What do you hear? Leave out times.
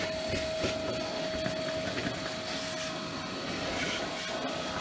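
Vacuum cleaner running with a steady whine as its crevice nozzle is worked along a van's dirty chassis rail, sucking up caked road dirt.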